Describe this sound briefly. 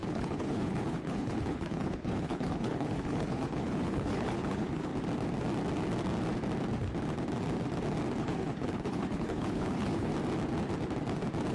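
Fireworks: a dense barrage of aerial shell bursts and crackling stars, so many and so loud that they merge into one continuous din.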